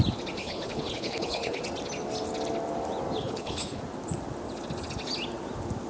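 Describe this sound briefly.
Small birds chirping, short high calls scattered throughout.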